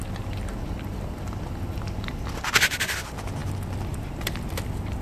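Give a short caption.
Two domestic cats eating wet cat food, with small wet chewing clicks over a steady low background rumble.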